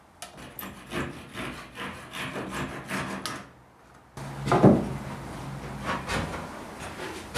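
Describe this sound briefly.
Handsaw cutting a pine board in runs of quick back-and-forth strokes, with short pauses.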